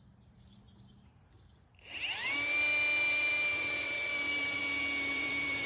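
Cordless drill with a step drill bit starting up about two seconds in, the whine rising, then running steadily as the bit cuts a small hole, just under a quarter inch, through the sheet-steel hood.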